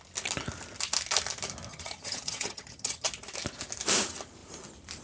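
Foil wrapper of a Magic: The Gathering Strixhaven draft booster pack crinkling and tearing as it is pulled open by hand: a run of light, irregular crackles, with a louder crackle about four seconds in.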